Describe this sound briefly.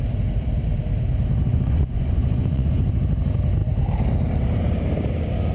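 Kawasaki Vulcan Voyager VN1700's V-twin engine, just started, running as the motorcycle pulls away and rides at low speed.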